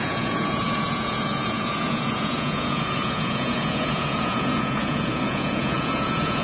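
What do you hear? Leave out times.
Bell 206 JetRanger helicopter running on the ground with its main rotor turning: the steady whine of its Allison 250 turboshaft over the rotor's rush.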